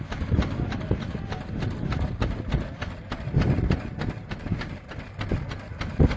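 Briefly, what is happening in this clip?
Vintage single-cylinder stationary engine with open flywheels running, a fast, even clatter of ticks with a heavier low thud now and then.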